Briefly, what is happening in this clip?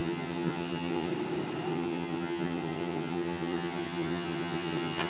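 Steady drone of distant jet airliner engines, with a held low hum and a couple of faint clicks.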